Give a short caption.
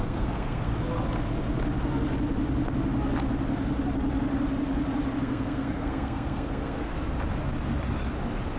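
Aston Martin Vanquish Zagato Shooting Brake's V12 engine running steadily at low speed as the car crawls past, with street traffic behind it.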